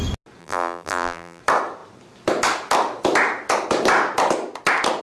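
A small group of people clapping: a few slow, separate claps that quicken into faster, uneven applause, then stop abruptly.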